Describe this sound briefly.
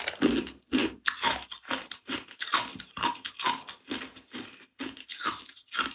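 Ice cubes being bitten and chewed, a rapid run of sharp crunches.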